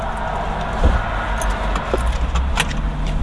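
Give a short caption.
Low steady hum of a vehicle idling.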